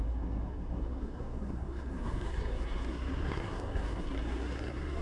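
Motorcycle running at road speed: a steady low rumble with the engine note rising a little around the middle.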